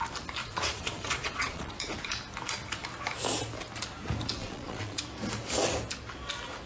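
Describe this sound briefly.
Close-up mouth sounds of someone chewing braised pork belly, with wooden chopsticks clicking and scraping against a ceramic bowl. The clicks are short, sharp and irregular, scattered all through.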